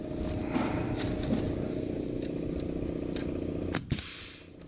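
DeWalt framing nailer driving nails into the wooden roof trusses: two sharp shots about a second apart near the end, the first followed by a short hiss. Under them runs a steady motor drone.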